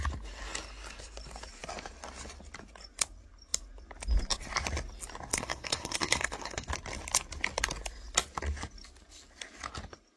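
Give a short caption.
Plastic food pouch being crinkled, rustled and pulled open at its top in the hands, with many irregular sharp crackles.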